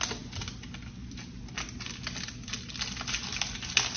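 Hands handling medical supply packaging on a countertop: a run of light, irregular clicks and crinkles.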